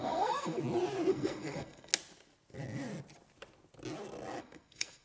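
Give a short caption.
Zipper on the front lid of a soft-sided suitcase being pulled shut in several runs.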